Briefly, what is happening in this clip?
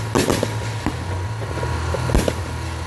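Consumer fireworks firing in a finale: an irregular run of sharp bangs and shots for most of the stretch.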